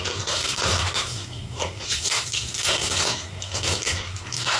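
Plastic zip-top bag crinkling faintly in scattered short crackles as it is handled around a shaving cream can. Just before the end the can starts to hiss loudly as shaving cream sprays into the bag.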